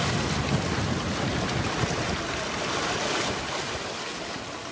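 Wind and rough sea rushing past a sailing yacht running before a heavy following swell: a steady noisy rush of wind and breaking water that fades away near the end.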